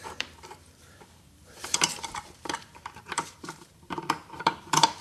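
Irregular light metallic clinking and rattling as parts are worked loose inside an opened CVT transmission case, near the chain and pump drive. The clinks are sparse at first and come thick and fast from about two seconds in.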